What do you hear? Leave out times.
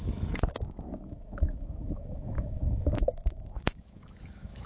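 Seawater sloshing and gurgling against an action camera held right at the waterline beside a sailboat hull: a dense, low, churning rumble with a hiss on top.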